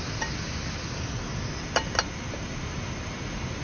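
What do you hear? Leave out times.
Metal cookware and utensils clinking.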